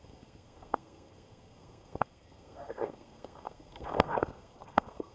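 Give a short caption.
Scattered short, muffled bursts of indistinct voice and rustle, with a few sharp single clicks or taps between them, as a man walks along a riverbank with a fishing rod and a body-worn camera.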